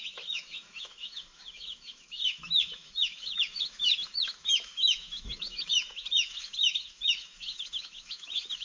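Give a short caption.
A brood of young meat chicks peeping without a break: a dense stream of short, high cheeps overlapping one another.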